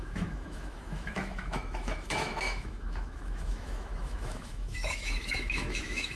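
Glassware being handled: a few light clinks about two and a half seconds in, then a busier run of clinks with a faint glassy ring over the last couple of seconds.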